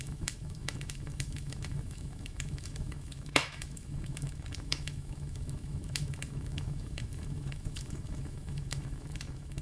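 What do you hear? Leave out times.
Wood fire crackling in a fireplace: a steady low rumble of flames under frequent small snaps.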